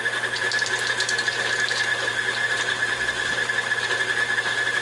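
Electric stand mixer motor running steadily with a constant whine and low hum, with light scattered clicks of a spoon working in a glass jar.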